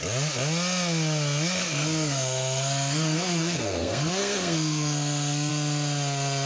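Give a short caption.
Makita 7300P two-stroke chainsaw fitted with a Stihl RS 1.6 mm chain cutting through a large beech log.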